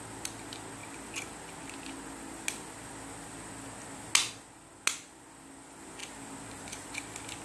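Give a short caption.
Silicone bubbles of a Simple Dimple fidget toy being pressed with the thumbs, giving sharp pops at irregular intervals, about seven loud ones among many fainter clicks.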